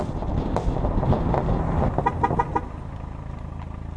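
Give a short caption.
A car driving along a road, picked up by a camera mounted on the outside of the car beside the door mirror, so engine, tyre and wind noise all reach the microphone, with many sharp knocks.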